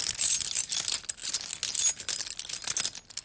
Sound effects > Objects / House appliances
atslēgas / keys
closeup, household, item, recording